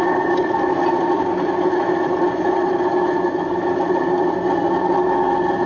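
Pillar drill press running: a steady motor hum with several fixed tones.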